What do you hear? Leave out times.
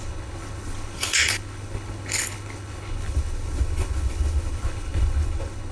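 Sharp snaps of a desoldering tool clearing solder from a motherboard's capacitor through-holes.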